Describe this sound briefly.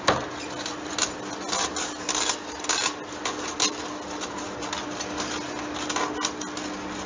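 Large metal lathe cutting a steel workpiece: steady machining noise.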